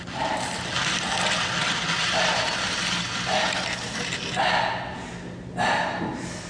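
A person breathing heavily, about one breath a second, the breaths growing stronger toward the end, over a steady low electrical hum.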